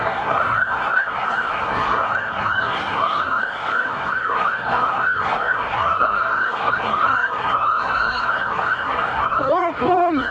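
Several police sirens sounding at once in quick yelp cycles, their rising and falling wails overlapping. Near the end a lower, slower siren tone joins in.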